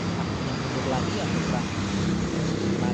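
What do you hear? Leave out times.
Diesel engine of a heavily loaded dump truck pulling uphill as it passes close by, a steady low drone.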